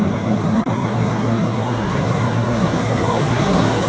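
Diesel engine of a Mack semi-truck tractor unit running steadily as the truck drives along the road, a low, even engine sound.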